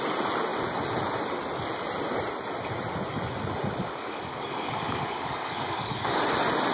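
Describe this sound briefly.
Atlantic Ocean waves washing onto a sandy beach, swelling and ebbing.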